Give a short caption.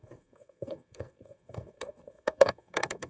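A small screwdriver turning a screw into the plastic casing of a Canon BJC-70 printer: faint, irregular ticks and scrapes.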